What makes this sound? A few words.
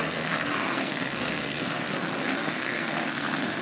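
motorcycle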